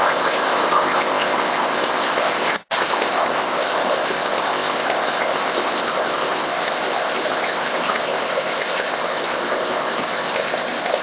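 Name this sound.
stream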